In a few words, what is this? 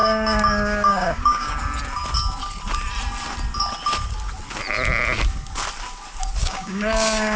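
sheep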